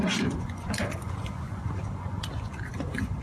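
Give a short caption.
Keys and metal lock hardware jangling and clinking in a few short bursts.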